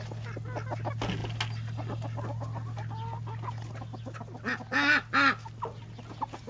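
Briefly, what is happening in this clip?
A flock of chickens clucking as they peck at feed, with an occasional louder call, over a steady low hum.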